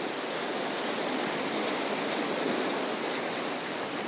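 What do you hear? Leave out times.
Sea surf washing and breaking against rocks just below.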